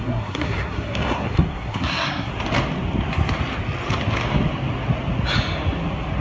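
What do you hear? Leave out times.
Inline skates with 80 mm wheels rolling fast over a car-park floor.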